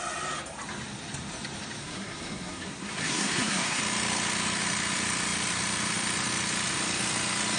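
Automatic pocket-setting sewing machine running. About two and a half seconds in it steps up to a louder, steady running noise as it stitches the pocket down through the template clamp, and it drops back just before the end with a short click.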